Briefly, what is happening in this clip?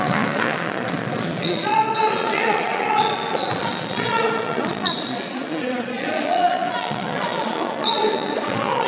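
Basketball dribbled on a hardwood gym floor during play, amid the indistinct voices of spectators and players echoing in a large gymnasium.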